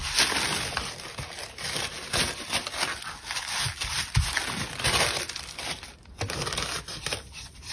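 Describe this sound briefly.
Soft rustling and rubbing of collage paper handled and smoothed by hand on a tabletop, with scattered light clicks and taps.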